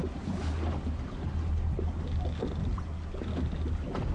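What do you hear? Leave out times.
Fishing boat's engine running with a steady low hum, under wind buffeting the microphone.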